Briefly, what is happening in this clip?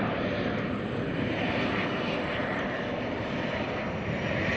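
Boeing 737-800 airliner's CFM56 turbofan engines on final approach.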